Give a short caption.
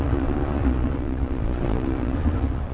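Penang Hill funicular car climbing the track, heard from the cab.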